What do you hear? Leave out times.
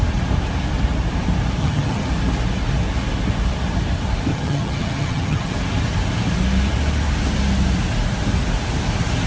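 Steady driving noise from inside a car on a rain-soaked road in hurricane winds: a low engine and tyre rumble with a hiss of wind and rain on the car.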